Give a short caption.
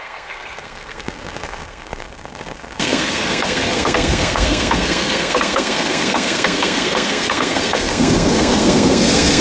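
Rain pattering.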